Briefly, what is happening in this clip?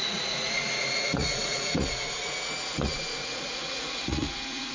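Workzone 18V cordless drill driving a screw into a thick wood block, its motor whining at one steady speed with a few sharp clicks along the way.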